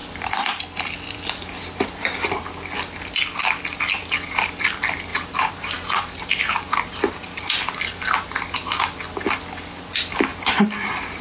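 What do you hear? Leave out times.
Chewing and biting on braised chicken feet.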